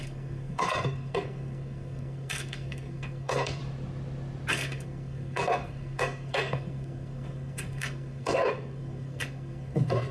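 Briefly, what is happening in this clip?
Irregular light clinks, taps and crinkles as seasoned salmon bites are set one by one onto a foil-lined baking sheet, over a steady low hum.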